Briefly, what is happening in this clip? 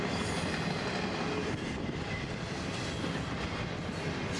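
Double-stack intermodal freight cars rolling past at speed: a steady loud rumble of steel wheels on rail, with scattered sharp clicks.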